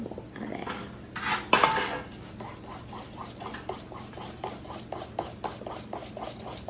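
Wire whisk beating a thin batter in a stainless steel mixing bowl, quick regular strokes against the metal, about four or five a second. A louder clatter comes about two seconds in, just before the whisking settles into its rhythm.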